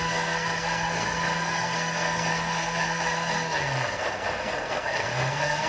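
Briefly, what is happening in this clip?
Thermomix-type blender running, puréeing a thick chestnut cream.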